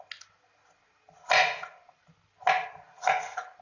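Kitchen knife slicing fresh turmeric root against a wooden chopping board: three sharp chops, the first about one and a half seconds in, then two more close together near the end.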